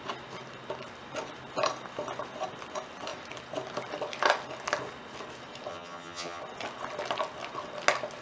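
Metal spoon stirring a thick, wet marinade of egg, corn flour and spice powders in a glass mixing bowl: faint, irregular clicks and scrapes of the spoon against the glass.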